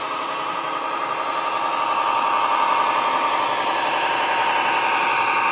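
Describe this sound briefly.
Model German BR 218 diesel-hydraulic locomotive's LokSound sound file playing through the model's speaker: diesel engine running with a steady high whistle, growing louder as the loco approaches.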